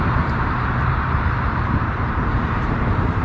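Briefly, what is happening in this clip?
Steady rush of highway traffic: a mix of tyre noise and low rumble, with no single vehicle standing out.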